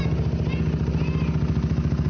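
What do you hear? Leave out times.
Yamaha Scorpio 225 cc single-cylinder four-stroke motorcycle engine idling just after an electric start, breathing through a long trumpet-style aftermarket muffler.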